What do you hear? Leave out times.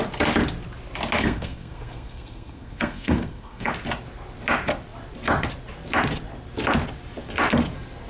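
Chef's knife chopping garlic cloves on a wooden cutting board. A few scattered knocks come first.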